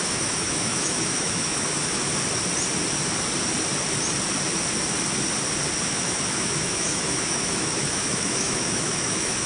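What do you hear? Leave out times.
Shallow rocky stream rushing steadily over small rapids and around boulders.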